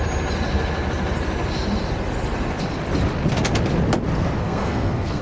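Front-loader garbage truck's engine running while the truck creeps up to the dumpsters, with a few brief clicks a little past halfway.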